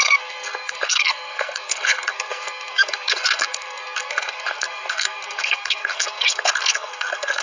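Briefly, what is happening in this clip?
Rusty scrap-metal magnet-fishing finds clinking, clanking and scraping against each other and the plastic bucket as they are handled, in irregular sharp knocks.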